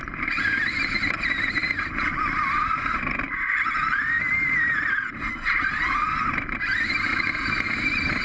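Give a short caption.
Small robot's electric drive motors and gears whining, the pitch sliding up and down as it speeds up, slows and turns, over a steady low rumble.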